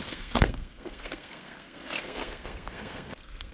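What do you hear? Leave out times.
Footsteps through dry leaf litter and twigs.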